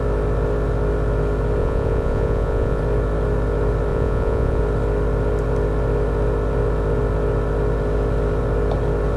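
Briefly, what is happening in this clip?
A steady, unchanging hum made of many tones.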